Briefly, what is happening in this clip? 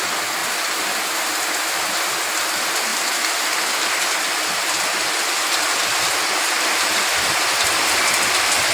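Heavy monsoon rain pouring steadily, a dense hiss that grows gradually louder.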